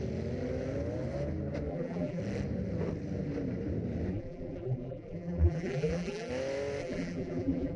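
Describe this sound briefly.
Demolition derby car engines revving up and down hard, recorded on board, with several engines rising and falling in pitch over one another. Several bursts of rushing noise break in over the revving.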